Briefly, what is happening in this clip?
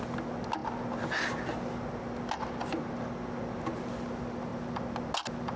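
Plastic teeth of a crocodile-roulette biting toy being pressed down one at a time.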